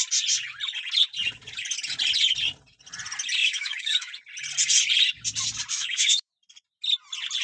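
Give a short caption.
Budgerigars chattering and squawking in a dense, rapid, scratchy stream, in several bouts broken by short pauses.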